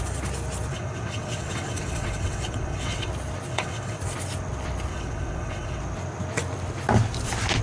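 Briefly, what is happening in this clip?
Small paintbrush mixing acrylic paint on a plastic palette: quiet, soft rubbing and dabbing.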